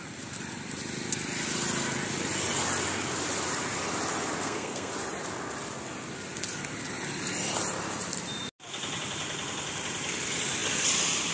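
Roadside traffic noise: motor vehicles run past with a steady street hiss, swelling about one and a half seconds in. The sound breaks off for an instant about eight and a half seconds in, then the street noise resumes.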